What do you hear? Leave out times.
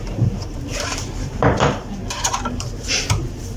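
Irregular clicks, taps and light metallic knocks from hands handling the opened metal chassis and circuit board of an Epson LQ-310 dot-matrix printer, with the board taken out.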